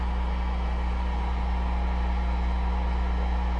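Steady low electrical hum with an even hiss underneath: background room tone, unchanging throughout.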